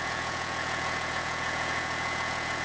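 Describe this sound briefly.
Detroit Diesel Series 60 inline-six turbo diesel idling steadily, with a high turbocharger whine over the engine note.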